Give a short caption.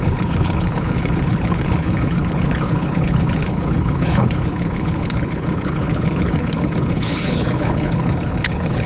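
Engine idling steadily.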